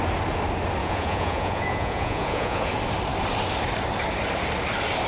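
1/8-scale electric RC off-road buggies running on a dirt track: a steady hiss of motors and tyres, with a couple of brief louder rasps about three and a half and four and a half seconds in.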